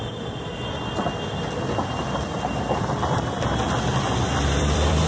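Distant jet aircraft rumble, a steady noise that grows gradually louder, with a deep low rumble building near the end.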